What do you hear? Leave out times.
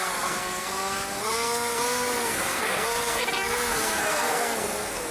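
Motorcycle engine running on the move, its pitch climbing as it accelerates and dropping back again, several times over, as the gears change or the throttle rolls off.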